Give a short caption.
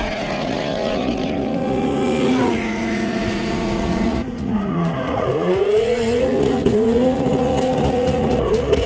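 Subaru WRX STI rally car's engine revving hard, its pitch dropping and climbing over and over with gear changes and throttle lifts, with tyres squealing as it drifts.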